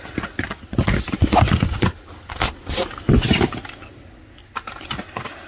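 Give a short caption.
Irregular patter, scuffs and rustling of a baby chinchilla scampering over a fabric playpen floor, in short clusters with brief pauses.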